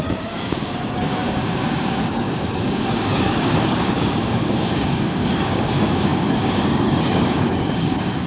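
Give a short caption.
Boeing 787-9 turbofan engines (Rolls-Royce Trent 1000) spooling up to takeoff power.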